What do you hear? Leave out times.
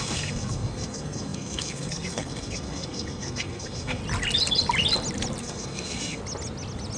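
Waterbirds calling at a pond.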